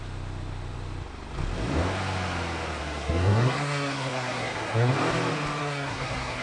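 Exhaust of a 2020 Acura RDX A-Spec's K20C4 2.0-litre turbocharged four-cylinder engine, heard from behind the car: it idles, then is revved three times about every second and a half, settling back between blips.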